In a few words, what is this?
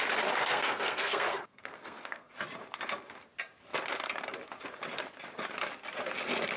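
aluminium foil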